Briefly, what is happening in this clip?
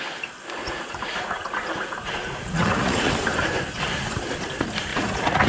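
Mountain bike riding down rock slabs.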